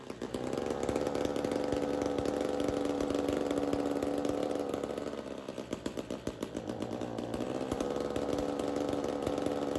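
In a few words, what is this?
brush cutter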